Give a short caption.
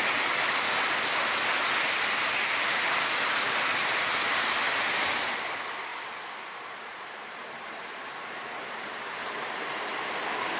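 N700-series Shinkansen bullet trains passing on the through tracks, a loud rush of air and wheel noise with no horn.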